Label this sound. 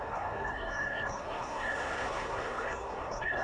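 bird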